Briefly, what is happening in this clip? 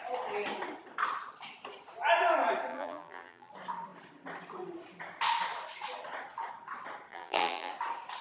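Table tennis balls clicking off paddles and table tops in quick, uneven runs of rallies at several tables at once.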